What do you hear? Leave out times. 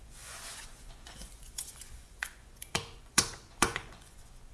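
Metal spanner clicking and clinking on the large hex oil-filter cap of a 1951 Vincent Rapide's crankcase as the cap is worked loose.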